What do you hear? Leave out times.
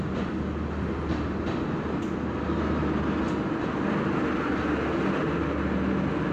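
A train of LHB passenger coaches rolling by on the track.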